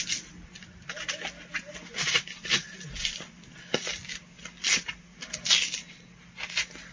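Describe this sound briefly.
Hands handling a fursuit body's faux fur and zipper.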